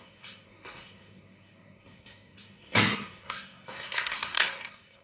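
A door shuts with a single loud thump about two and a half seconds in, followed by the crinkling rustle of a plastic packet being handled.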